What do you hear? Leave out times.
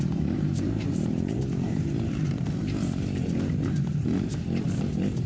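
Several enduro dirt-bike engines running and revving together as riders pass on a sandy track, their pitches rising and falling over one another.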